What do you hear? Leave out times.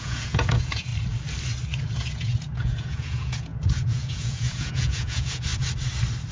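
Scissors snipping through paper.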